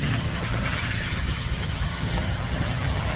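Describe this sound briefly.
Chevrolet Prisma 1.4 four-cylinder engine running as the car drives slowly over a rough, muddy dirt track, with a heavy low rumble of the tyres and body.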